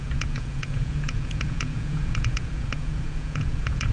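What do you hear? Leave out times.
An off-road 4x4 driving slowly on a dirt track, recorded from a camera on its bonnet.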